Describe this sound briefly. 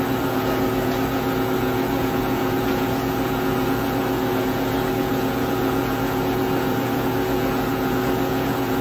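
Steady electrical hum of a powered CNC vertical machining centre, holding several constant pitched tones.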